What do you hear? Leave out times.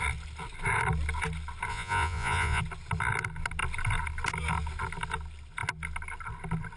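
Water splashing and sloshing around a windsurf board and rig as a windsurfer in the water hauls himself back up by the boom, over a low rumble of wind on the boom-mounted camera's microphone. Several sharp clicks and knocks.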